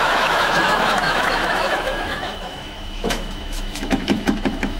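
Studio audience laughing, dying away about two and a half seconds in. Then a sharp click and a quick run of light knocks and clicks near the end.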